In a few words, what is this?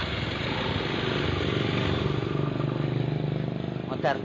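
scooter engine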